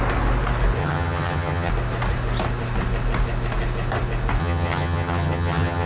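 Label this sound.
footsteps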